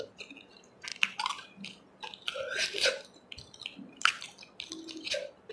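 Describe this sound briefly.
Close-miked wet chewing and lip-smacking of soft chickpea curry with fried puri and rice, in irregular short bursts broken by sharp mouth clicks.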